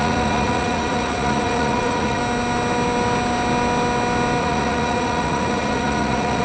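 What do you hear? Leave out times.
FPV model plane's motor and propeller whining at a steady pitch, with wind rushing past the airframe.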